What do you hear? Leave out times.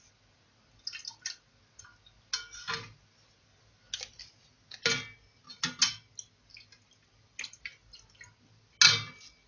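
Liquid splashing and dripping in a bowl as a hand dips and wrings thin dried roqaq pastry sheets in a mixture of broth, milk and butter: irregular short splashes with a few louder ones.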